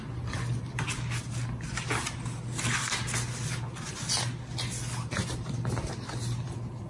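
Paper pages of a thin paperback book being leafed through and rustled, a run of short papery swishes, the loudest about two and a half seconds in.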